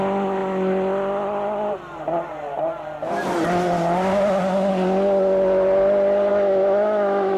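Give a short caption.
Group B rally car engines running hard at high revs on a gravel stage, the engine note held high for long stretches.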